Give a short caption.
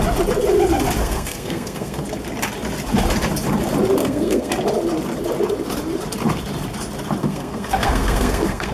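Domestic pigeons cooing over and over in a low, overlapping chorus while they peck at chopped greens in a tray, with scattered small clicks throughout.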